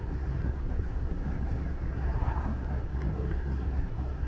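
Kawasaki Versys 1000's inline-four engine running steadily at a constant cruising speed, with continuous road and wind noise and no change in revs.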